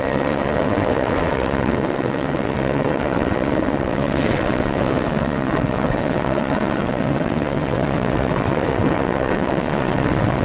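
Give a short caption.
Mil Mi-24 attack helicopter flying past overhead.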